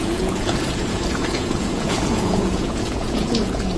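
Large pot of biryani rice cooking in chicken stock at a hard boil on full flame: steady bubbling and gurgling.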